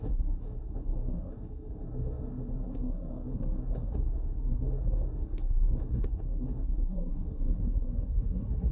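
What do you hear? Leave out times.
Vehicle driving on a rough mountain road: steady low engine and road rumble with many small rattles and knocks.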